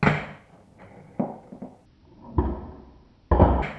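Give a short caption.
Handboard, a small skateboard ridden with the hands, popped and landed on a hard worktop and a wooden table.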